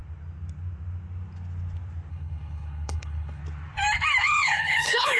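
Rooster crowing once about four seconds in: a loud call of several rising and falling segments, lasting about two seconds. Before it there is only a low steady rumble on the microphone.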